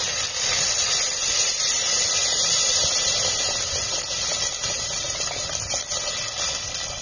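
Water poured from a jug into a hot aluminium pressure cooker of browned chicken, a steady splashing hiss with sizzling from the hot pan, easing a little toward the end.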